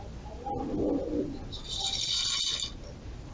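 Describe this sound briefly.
Gritty bonsai soil poured from a small plastic cup into a shallow glazed pot.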